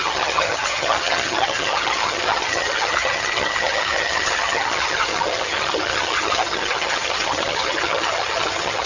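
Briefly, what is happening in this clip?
A thin stream of water pouring steadily from a small pipe and splashing onto wet sandy soil.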